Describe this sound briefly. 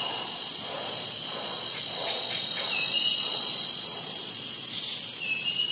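Insects trilling steadily in a high, continuous chorus.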